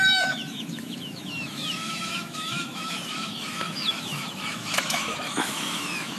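A rooster crowing, one long held call that ends about half a second in, followed by chickens and small birds calling with short falling chirps. Two brief knocks near the end.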